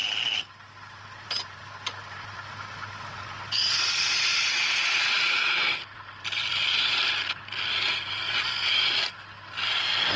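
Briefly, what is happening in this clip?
Wood lathe turning a wooden cylinder while a hand-held chisel cuts into it: a steady hissing scrape over a low, even motor hum.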